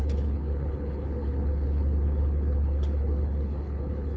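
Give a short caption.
Airliner cabin noise: the steady rumble and rush of the engines and airflow heard from inside the passenger cabin.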